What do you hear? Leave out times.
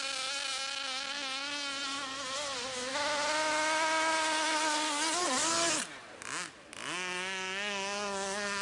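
Radio-controlled racing boat run at full throttle, giving a high buzzing whine.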